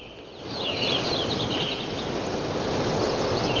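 Outdoor nature ambience: a steady noisy background with birds chirping, most clearly from about a second in.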